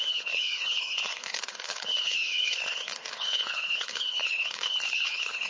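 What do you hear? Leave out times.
A saturn missile fireworks battery firing continuously.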